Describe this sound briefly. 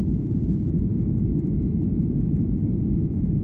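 Cabin noise inside a Boeing 737-800 climbing after takeoff: the steady, low-pitched sound of its CFM56-7B turbofan engines and the rushing air, heard through the fuselage.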